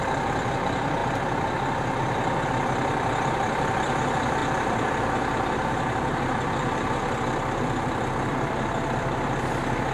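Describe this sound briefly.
Aerial ladder fire truck's diesel engine running steadily at low speed as the truck is driven slowly, a constant low drone.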